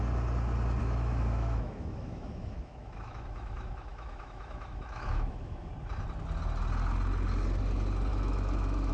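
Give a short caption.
Heavy earthmoving machine's diesel engine running steadily with a deep hum.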